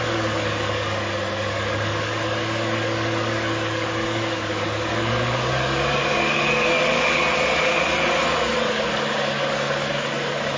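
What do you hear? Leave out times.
Off-road 4x4 engine running as the vehicle drives slowly through wet sand and mud.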